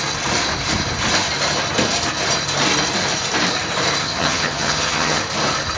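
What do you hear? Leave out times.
Loud, steady machinery noise with a fast, dense rattle.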